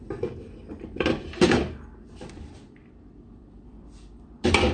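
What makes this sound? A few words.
cookware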